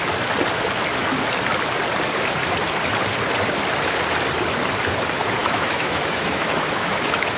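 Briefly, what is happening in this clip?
Shallow mountain stream babbling over granite boulders: a steady, even rush and splash of water.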